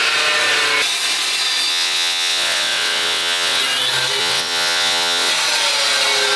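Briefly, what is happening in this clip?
Handheld angle grinder cutting through a steel propane-tank end cap: a steady, loud grinding hiss of the wheel in the metal, with the motor's whine wavering as the load on it changes.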